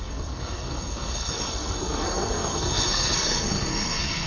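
Loaded freight cars, centerbeam flatcars stacked with wrapped lumber, rolling past with a steady low rumble of wheels on rail and a high, thin metallic wheel squeal on top. The squeal is loudest about three seconds in.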